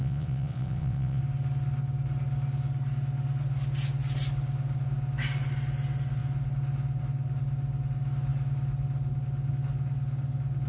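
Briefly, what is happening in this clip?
Steady low hum like a motor or fan running, unchanging throughout.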